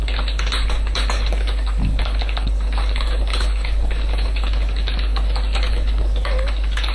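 Computer keyboard being typed on: a run of short, irregular key clicks, over a steady low hum.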